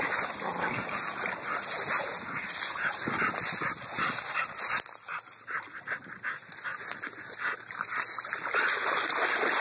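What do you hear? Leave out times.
Dogs splashing and wading through a shallow creek, water churning around their legs, with the dogs whimpering and yipping now and then.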